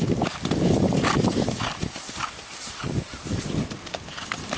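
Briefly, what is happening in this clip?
Hoofbeats of a barefoot half-Appaloosa, half-Thoroughbred mare cantering on a dirt arena.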